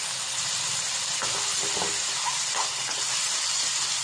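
Mushrooms, onions and spice powders sizzling in hot oil in a kadai, a steady hiss. A steel spoon stirs them, clinking and scraping against the pan a few times.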